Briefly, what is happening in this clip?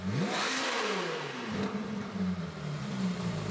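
Ferrari 458 Speciale's 4.5-litre V8 with a valved Fi (Frequency Intelligent) aftermarket exhaust, revved while standing still.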